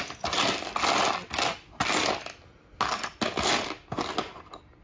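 Small plastic Lego pieces clattering and rattling against each other, in three bursts of clatter about a second long with short pauses between.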